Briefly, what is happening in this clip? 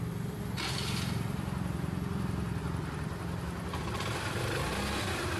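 Street traffic.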